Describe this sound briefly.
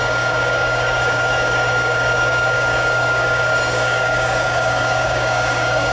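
Handheld craft heat tool blowing steadily, with a thin high whine over its fan, as it heats wet puff paint until the paint dries and puffs up.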